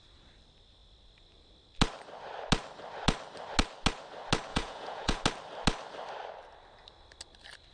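Semi-automatic pistol fired ten times in a quick, slightly uneven string, beginning about one and a half seconds in, with a short echo after each shot.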